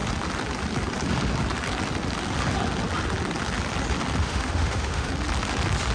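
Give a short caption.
Heavy rain falling steadily, with an uneven low rumble underneath.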